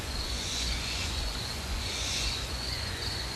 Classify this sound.
Soundscapes > Nature